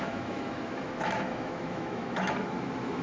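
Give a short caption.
Vemag Robot 500 vacuum stuffer running.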